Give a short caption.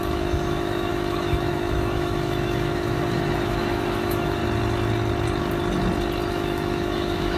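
Small electric aquarium air pump humming steadily, with air bubbling up through the water of the fish bowl.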